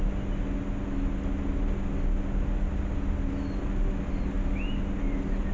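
Steady low mechanical hum with a constant drone and a low rumble, and a few faint high chirps, one about four and a half seconds in.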